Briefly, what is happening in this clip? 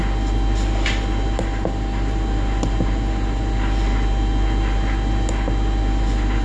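Sharp clicks of the RZNC-501 CNC controller's keypad buttons being pressed to step through its setup menus, about a dozen scattered presses, some in quick pairs. A steady low electrical hum runs underneath.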